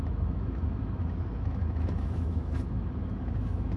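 Range Rover Evoque heard from inside the cabin, crawling at low speed: a steady low engine and drivetrain hum with faint tyre noise and a few light clicks.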